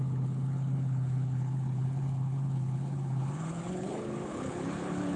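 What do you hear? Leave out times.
Rock crawler buggy's engine working up a steep rock climb.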